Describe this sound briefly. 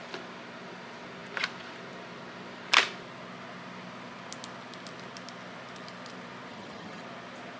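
Handling sounds of a Nintendo Switch being settled into its hard-shell carrying case: scattered light clicks, taps and rustles as the console goes in and the fabric flap is folded over.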